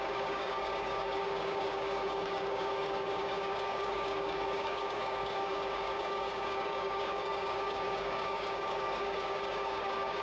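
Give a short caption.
Vertical milling machine running steadily with a small drill bit, drilling holes in a steel part.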